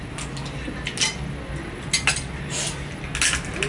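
Cutlery and dishes clinking at a meal: a handful of scattered short clinks and taps over a low steady hum.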